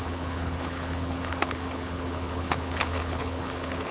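A plastic sandwich bag being handled: three faint sharp clicks about a second apart over a steady low hum, which stops near the end.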